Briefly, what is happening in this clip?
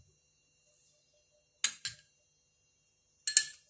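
Metal spoon clinking against glass bowls.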